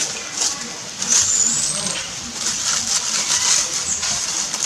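Dry leaf litter rustling and crackling as macaques pick through it with their hands, with one thin high chirp about one and a half seconds in.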